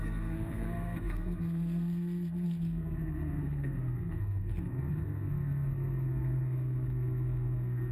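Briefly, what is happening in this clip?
Rally car's engine heard from inside the cabin, driven hard on a stage.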